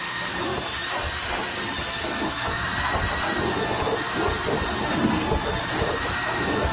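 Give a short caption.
Wet/dry shop vacuum switched on and running steadily with a motor whine, its hose sucking leftover water and dirt from the bottom of a hot tub.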